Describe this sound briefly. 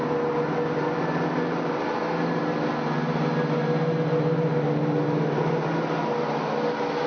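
CrossCountry Voyager diesel multiple unit running past along the platform. Its underfloor diesel engines hum steadily over wheel and rail noise, the engine tones shifting as successive cars go by.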